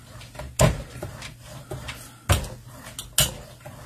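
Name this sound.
stamping tools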